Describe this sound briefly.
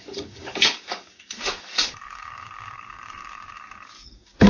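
Knocks and clunks of objects being handled.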